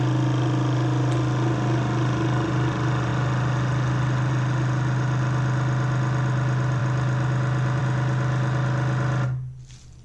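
NutriChef countertop vacuum sealer's pump motor running with a loud, steady hum as it draws air out of a bag on its normal, moist setting. It cuts off suddenly near the end, when the vacuum-and-seal cycle finishes.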